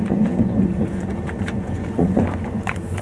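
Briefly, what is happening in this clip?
Interior running noise of a Eurostar passenger train carriage.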